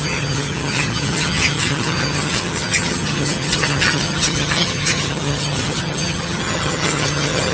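A knife scraping and cutting across the large scales of a catla fish, giving short scratchy ticks every second or so, over a steady low rumble.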